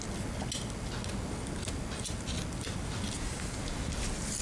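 Light clicks and ticks of a small metal tool and fingers working the rubber drive belt onto the pulleys of an opened floppy drive, a few sharper clicks spread through it and a quick cluster near the end.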